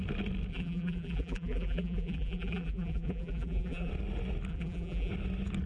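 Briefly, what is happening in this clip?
Mountain bike riding over a rough dirt trail covered in dry leaves, heard from a camera mounted on the bike: a steady rumble of the tyres rolling and the frame rattling, with many small knocks as the wheels hit roots and rocks.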